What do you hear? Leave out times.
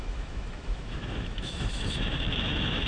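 Wind buffeting an action camera's microphone over choppy water lapping at a kayak, a steady low rumble and hiss.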